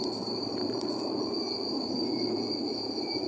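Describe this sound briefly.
Crickets trilling steadily in one continuous high-pitched note, over a steady low background hum of outdoor night noise.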